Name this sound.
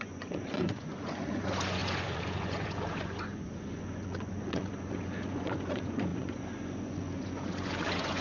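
boat motor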